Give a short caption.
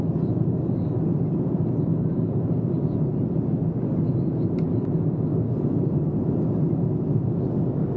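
Airliner cabin noise in flight: a steady, even rush of engine and airflow noise, low and unchanging in level.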